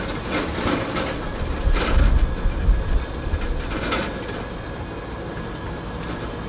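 Cab noise of a 1977 Ford F-250 pickup driving slowly: engine and road rumble with rattles and clicks, and a heavier low rumble about one and a half to two and a half seconds in.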